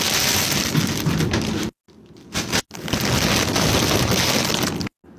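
Close-up crinkling and rustling of something being handled, like crinkly packaging, in two stretches of about two seconds each that stop abruptly.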